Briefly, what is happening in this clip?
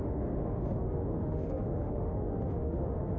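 Small motorboat underway at speed: a steady, loud rush of wind buffeting the microphone, mixed with engine and water noise, with faint scattered ticks on top.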